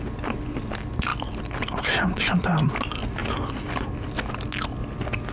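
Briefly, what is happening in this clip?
Close-miked chewing and mouth sounds from eating chicken fajitas and rice.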